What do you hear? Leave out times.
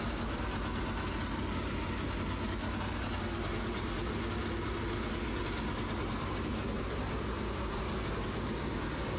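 Dirt late model's Jay Dickens-built racing V8 idling loudly and steadily, just fired up after being primed.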